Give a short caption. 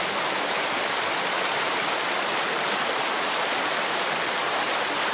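Shallow mountain stream rushing over rocks in a riffle.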